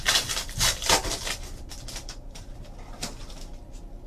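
Trading-card pack being handled: the wrapper torn and crinkled and cards slid and flicked between the fingers, in a handful of short crackly rustles, with a soft knock near the end.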